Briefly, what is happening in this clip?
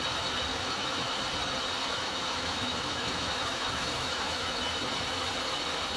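Metal lathe cutting a steel gear blank, the tool taking a continuous cut with a steady hiss.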